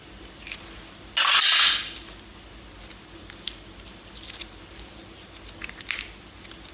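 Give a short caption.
Glossy slime being pulled and stretched by hand, giving sticky crackling sounds.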